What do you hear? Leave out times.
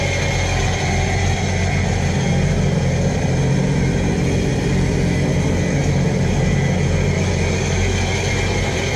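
Sea-Doo RXT's supercharged four-stroke Rotax engine idling steadily while run out of the water on its trailer, with a garden hose supplying its cooling water.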